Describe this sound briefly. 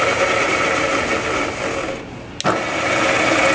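Trak DPM bed-type CNC vertical milling machine's spindle drive running with a steady whine.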